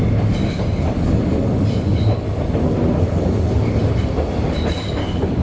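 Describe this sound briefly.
A British Rail Class 317 electric multiple unit heard from inside the carriage, running over curving track with a steady rumble of wheels on rails. Short, high-pitched wheel squeals come and go throughout as the wheels grind through the curves.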